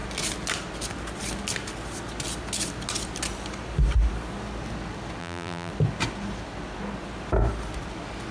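Light scattered clicks and ticks, like cards being handled, with a few soft thumps; the loudest thump comes near the end.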